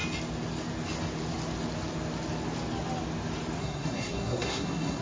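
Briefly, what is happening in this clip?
Butter sizzling on a hot flat griddle.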